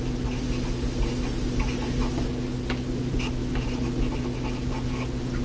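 Marker pen writing on paper: faint, irregular scratches and small taps of the tip as words are lettered, over a steady low electrical hum.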